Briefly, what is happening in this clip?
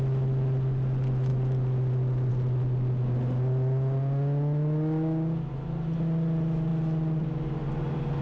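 Toyota Celica GT-S's 1.8-litre four-cylinder engine, heard from inside its cabin, pulling hard with its pitch rising and falling as the throttle works, over steady road noise.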